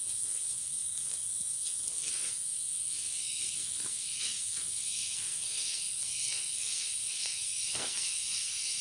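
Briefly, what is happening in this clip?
Steady, high-pitched chorus of forest insects, two shrill tones held together.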